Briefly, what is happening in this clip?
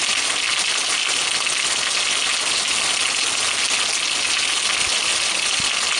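Steady rain falling on a paved street and its puddles: an even hiss with scattered sharper drop ticks.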